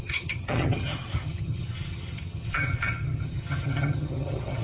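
Steel tools clanking and clinking as a jack handle is fitted over a wrench as a cheater bar on a tight brake caliper bracket bolt: one loud clank about three-quarters of a second in, then two sharp metallic clinks around three seconds in.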